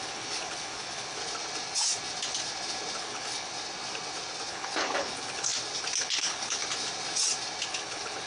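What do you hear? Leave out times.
Aerosol spray-paint can hissing in short bursts through a mesh camo stencil.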